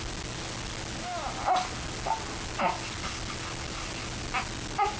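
An infant makes a few short, soft vocal sounds: little coos and squeaks, spaced a second or so apart from about one and a half seconds in.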